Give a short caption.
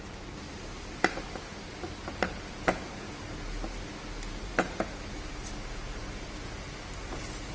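Scattered light clicks and taps as a resistance wire's ends are handled and fastened into the screw terminals of a Carey Foster bridge, over a faint low hum.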